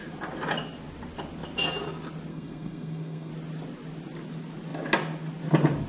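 Iron latch and plank door of a wooden cabinet being worked by hand: scattered clicks and knocks, the sharpest about five and six seconds in, over a steady low hum.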